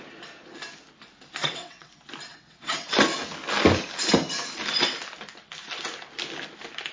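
A plastic bag of small metal hitch hardware (pins and wire clips) being handled: crinkling plastic with small metal parts clinking, in scattered clicks that come more often from about two and a half seconds in.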